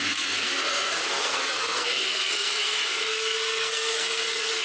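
Vacuum cleaner running steadily, drawing air through the hose of a homemade PVC-plug dust shroud fitted to an angle grinder. A faint thin whine joins partway through.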